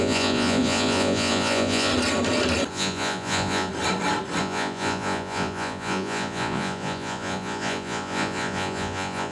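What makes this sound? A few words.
metal file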